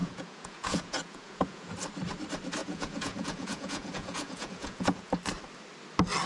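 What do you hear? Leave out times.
A knife chopping onion and other seasoning vegetables on a cutting board.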